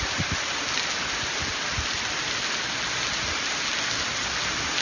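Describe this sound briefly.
Heavy hurricane rain pouring down steadily.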